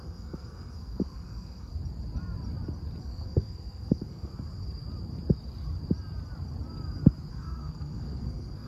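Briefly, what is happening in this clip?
Footsteps of a person walking outdoors, with birds calling repeatedly in the background over a steady high insect drone.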